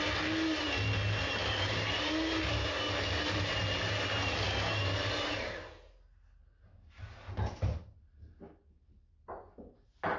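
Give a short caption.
Electric hand mixer running steadily with a motor whine.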